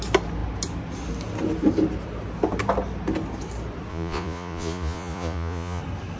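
Scattered light clicks and taps of kitchen handling: ginger and green onion pieces placed into a rice cooker's inner pot and a cutting board moved about, over a steady low hum.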